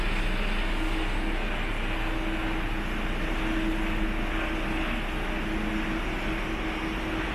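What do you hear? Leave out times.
Concrete mixer truck's diesel engine running close by: a steady engine drone whose pitch shifts a little over time, over a low rumble.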